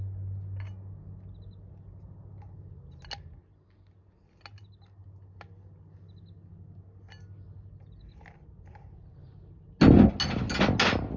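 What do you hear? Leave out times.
Workshop handling noises around a metal workbench.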